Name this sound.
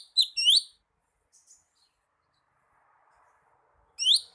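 leafbird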